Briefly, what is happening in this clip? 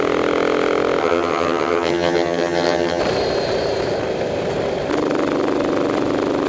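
Onboard racing kart engine running hard.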